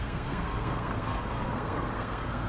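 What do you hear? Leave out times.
Bugatti Veyron Super Sport's quad-turbo W16 engine running loudly with a deep, steady rumble as the car moves off slowly.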